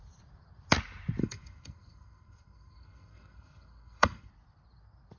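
A dull axe splitting firewood on a chopping block: two sharp chops about three seconds apart, the first followed quickly by two duller knocks.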